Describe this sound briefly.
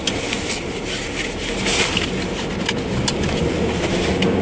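Honda Civic Type-R FN2's four-cylinder engine heard from inside the cabin, revs rising and dropping as it is driven hard, over the steady hiss of studded tyres on snow and ice.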